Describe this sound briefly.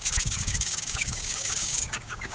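Sandpaper rubbing back and forth along a thin fishing-rod tip, sanding it thinner so the tip bends.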